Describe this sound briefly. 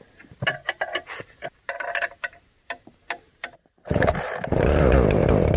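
Chainsaw mounted in a Granberg Alaskan mill makes a first lengthwise cut along a log, guided by a board nailed on top.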